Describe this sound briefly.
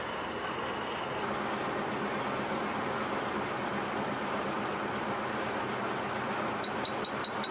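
Heavy diesel truck engines running through several abrupt shot changes.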